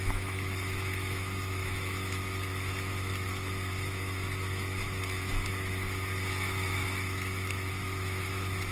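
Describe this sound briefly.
Outboard motor running at a steady speed, pushing an inflatable dinghy through choppy water.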